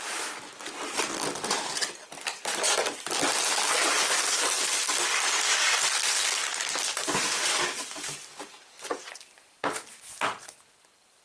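Cardboard box being opened and plastic bags of LEGO pieces pulled out: crinkling plastic and scraping cardboard, loudest in the middle, with two sharp knocks near the end.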